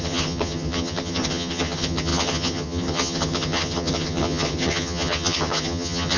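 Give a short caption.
Wood fire crackling: burning logs give off irregular sharp pops and snaps, a few louder than the rest, over a steady low rush of flame.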